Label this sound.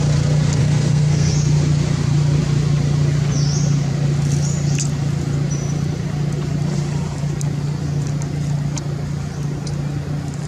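vehicle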